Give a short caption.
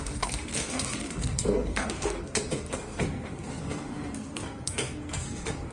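Irregular light clicks and taps of hand tools and fittings against the plastic and metal parts of a scooter's cockpit, with a few slightly louder knocks.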